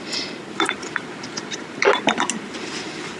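A few light plastic clicks and taps, scattered, with a small cluster about two seconds in: a clear plastic ball ornament being handled and set upside down on a small plastic cup so its polycrylic coating can drain.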